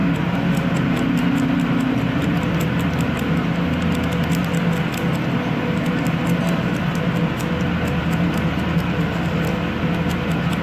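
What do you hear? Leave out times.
Permanent-makeup tattoo pen running with a steady hum as its needle works pigment into the skin.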